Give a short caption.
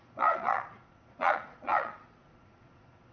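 Dog barking excitedly in quick runs of two or three sharp barks.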